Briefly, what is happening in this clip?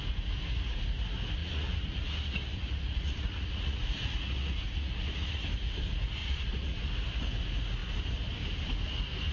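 Freight train of refrigerated boxcars rolling past, a steady rumble of wheels on rail.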